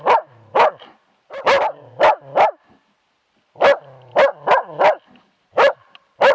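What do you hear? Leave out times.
Young moose-hunting dog barking in quick runs of several barks, very close because the camera is strapped to the dog.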